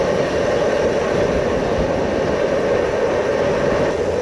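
Steady rush of wind and tyre noise from a moving bicycle, picked up by a handlebar-mounted action camera, without a break or change.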